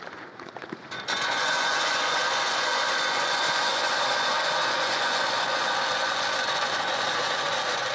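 Wood pellets poured into a pellet grill's hopper: a steady, loud rushing rattle of many small pellets that starts about a second in and stops just before the end.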